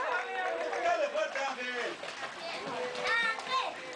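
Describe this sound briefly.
Several young children shouting and calling out in high voices, overlapping one another without a break.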